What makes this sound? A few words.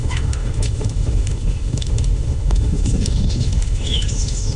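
birds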